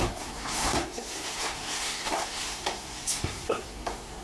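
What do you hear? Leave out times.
A cardboard box being opened by hand: a string of short scrapes and crackles as the flaps are pulled open and handled.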